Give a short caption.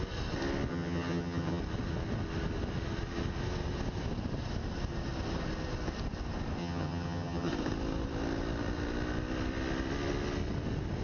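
1975 Yamaha DT400B's single-cylinder two-stroke engine running under way off road. Its pitch climbs in rising sweeps through the gears and drops back at each shift or roll-off, several times over.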